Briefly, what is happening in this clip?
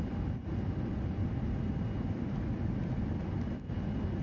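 Steady low rushing noise inside a jet airliner cabin in flight, from the engines and airflow.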